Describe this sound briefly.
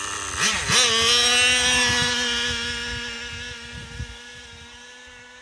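Small nitro engine of a 1/10 RC touring car idling steadily.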